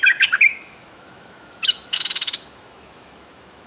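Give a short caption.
Bulbuls calling, a caged decoy among them.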